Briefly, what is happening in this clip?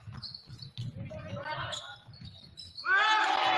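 Game sound on a gym floor: short high sneaker squeaks on the hardwood and a basketball bouncing.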